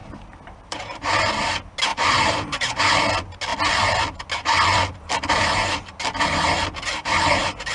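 Round chainsaw file rasping across a chain's cutter tooth in a steady run of push strokes, a little under two a second, starting about half a second in. The cutter is dull and is being sharpened.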